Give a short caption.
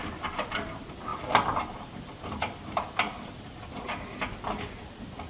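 Small clicks and rustling scrapes of household electrical wires being twisted together by hand in a ceiling box.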